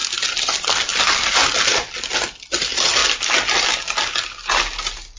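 A brown kraft-paper packet being handled, crinkled and torn open by hand: a run of rustling and tearing broken by a few short pauses.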